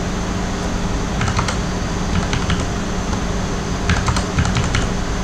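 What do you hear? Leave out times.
Computer keyboard typing in a few short bursts of key clicks, entering numbers, over a steady background hum.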